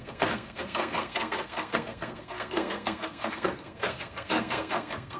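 Putty knife scraping caked old tar and dirt off a 1974 Ford Bronco's painted steel inner fender panel, in quick, uneven strokes.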